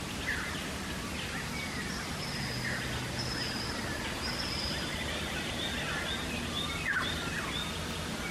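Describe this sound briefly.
Several bush birds calling, a mix of quick chirps and short high whistles in irregular runs, over a steady low rumble.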